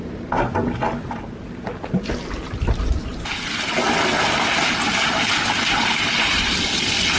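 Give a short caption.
Water from a garden hose fed by an electric well pump, spraying and splashing onto the floor of a nearly empty concrete tank.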